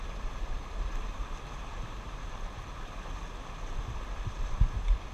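Shallow, rocky stream running over stones: a steady rush of water, with irregular low thumps on the microphone.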